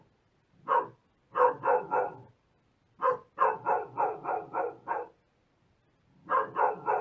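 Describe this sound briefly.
A dog barking in quick runs of several barks each.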